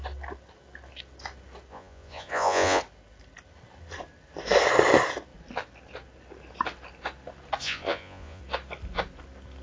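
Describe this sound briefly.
Close-miked eating of jjajang ramen noodles.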